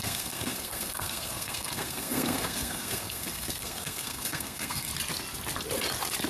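Pieces of fish deep-frying in a large pot of hot oil: a faint, steady sizzle full of small crackles.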